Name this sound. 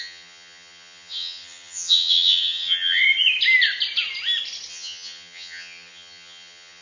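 bird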